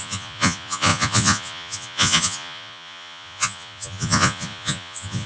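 Typing on a computer keyboard: quick runs of keystrokes, a pause of about a second midway, then another run.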